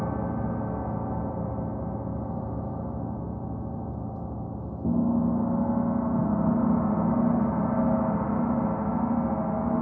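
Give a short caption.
Gongs ringing together in a dense, sustained wash of many overlapping tones.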